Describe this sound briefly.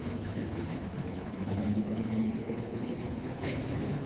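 Electric suburban train (EMU) pulling out and picking up speed: a steady rumble.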